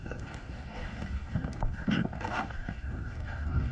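Underwater sound heard through the camera: a steady low rumble with scattered small clicks and crackles, and one sharper knock a little under two seconds in.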